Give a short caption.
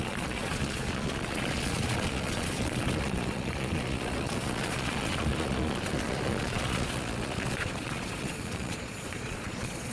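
Mountain bike tyres rolling fast over a dirt and gravel trail: a steady crunching rush, with a few sharp ticks and rattles from the bike over bumps.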